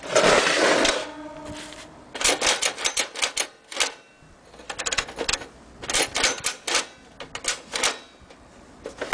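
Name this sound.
toy typewriter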